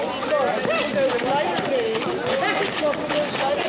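Several netball players' voices calling and shouting across an outdoor court, overlapping and unintelligible, with a few sharp knocks, the loudest near the end.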